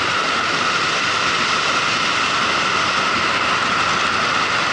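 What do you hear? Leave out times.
Steady rush of wind over the microphone of a moving motorcycle, with its engine and road noise running underneath.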